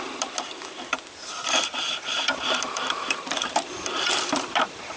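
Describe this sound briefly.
Footsteps and brush rustling through dry leaves and twigs.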